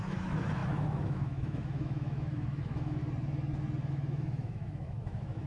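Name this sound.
motorcycle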